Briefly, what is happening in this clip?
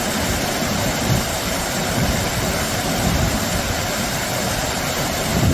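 Small low waterfall pouring over rocks into a shallow stream: a steady rush and splash of falling water. Low gusts of wind buffet the microphone on and off.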